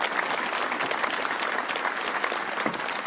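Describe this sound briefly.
Audience applause from a large seated crowd.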